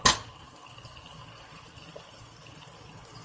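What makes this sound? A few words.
spoon stirring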